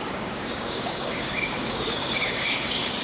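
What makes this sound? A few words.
stream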